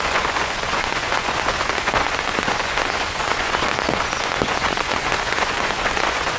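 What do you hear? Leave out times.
Steady rain falling in a forest.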